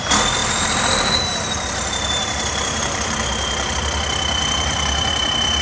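Ford New Holland 7840 tractor's turbocharged six-cylinder diesel pulling under load up a loading ramp, with a high turbo whistle over the engine's low running sound. The whistle rises in the first second or so, then slowly falls as the engine settles. Two sharp knocks come right at the start.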